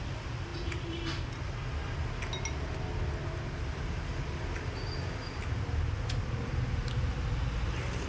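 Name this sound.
cutlery on bowl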